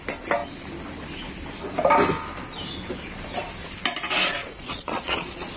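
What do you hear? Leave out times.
Sharp clinks and knocks of a steel bowl and spoon as boiled jackfruit seeds are tipped out onto a stone grinding slab.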